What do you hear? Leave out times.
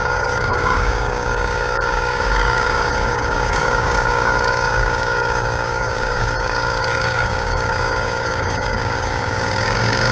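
YD100 two-stroke engine with a window piston running steadily on a motorized bicycle.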